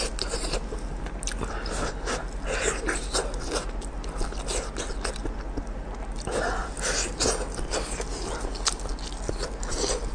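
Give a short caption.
Close-miked biting and chewing of a Chinese blood sausage in chili sauce: many short bites and chews at an irregular pace.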